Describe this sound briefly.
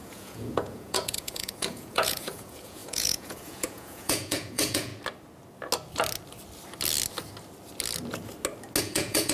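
A torque wrench ratcheting in short runs of quick clicks, again and again, as the lug nuts are tightened in turn to 85 foot-pounds.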